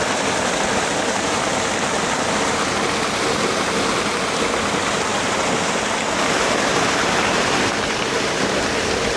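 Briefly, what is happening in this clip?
A small mountain stream cascading over boulders.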